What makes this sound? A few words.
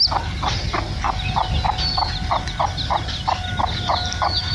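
chicken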